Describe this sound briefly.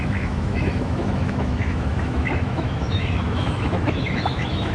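A flock of gulls and ducks calling on a river: short, scattered calls overlapping over a steady low background noise.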